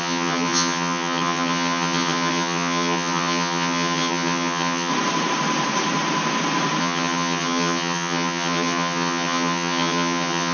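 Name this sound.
hand tools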